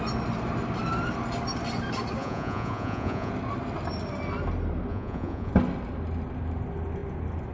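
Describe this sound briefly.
1979 International Dresser TD8G crawler dozer's diesel engine and tracks running steadily out of sight.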